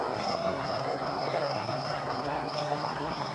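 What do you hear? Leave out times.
Crickets chirping in a steady, even, high pulse.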